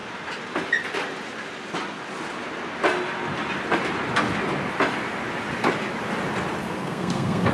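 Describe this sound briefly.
Railway hopper wagons rolling slowly on jointed track: irregular clicks and clanks of wheels over rail joints and of couplings, with short, high wheel squeals now and then.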